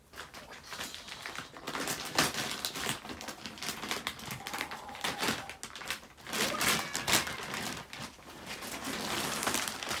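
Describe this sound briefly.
Clear plastic wrapping crinkling and crackling as a rolled, plastic-wrapped dog bed is handled and unwrapped.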